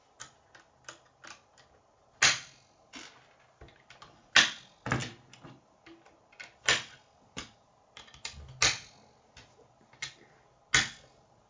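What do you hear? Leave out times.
Plastic K'nex rods and connectors clicking and snapping together, with pieces knocking on a wooden tabletop.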